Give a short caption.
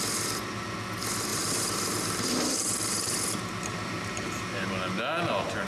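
South Bend bench lathe running over a steady motor hum.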